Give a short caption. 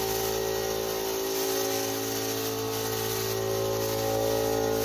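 Portable electric air compressor (a yellow Polten) running steadily: a low hum with a cluster of wavering steady tones over an even hiss.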